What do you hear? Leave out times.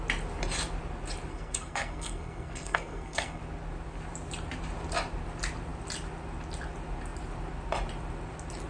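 A person eating noodles with a fork from a clay plate: scattered small clicks of the fork and wet chewing and mouth sounds.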